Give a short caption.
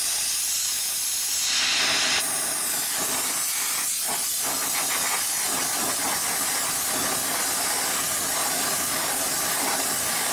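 Oxy-propane torch flame hissing steadily as it preheats the crack in a cast-iron woodworking plane body, ahead of brazing.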